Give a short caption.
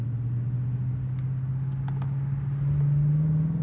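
Dodge Challenger R/T's 5.7-litre Hemi V8 accelerating on the freeway, heard from inside the cabin.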